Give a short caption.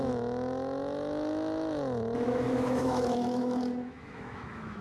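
Hyundai Genesis 3.8 V6 with a true dual catback exhaust and aftermarket air intake accelerating hard past, the exhaust note climbing in pitch in steps with short drops between.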